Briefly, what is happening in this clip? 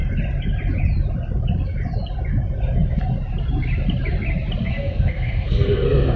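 Small birds chirping in quick, repeated short calls over a steady low outdoor rumble.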